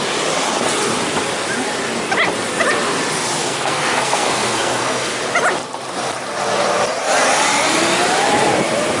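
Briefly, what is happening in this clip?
Passing motor traffic.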